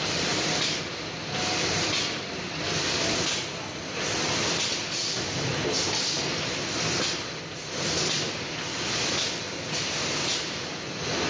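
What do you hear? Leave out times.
ABB delta robot packing line running.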